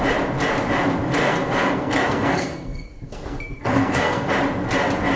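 Farmall Super A's four-cylinder gasoline engine being cranked over by its electric starter in deep cold, turning in an even rhythm of about three compression pulses a second without firing. The cranking stops briefly a little past halfway, then starts again. It will not catch because the magneto is giving no spark.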